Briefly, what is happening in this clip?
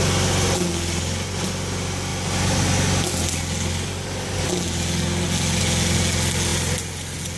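Arc welding on a steel fire-escape bracket.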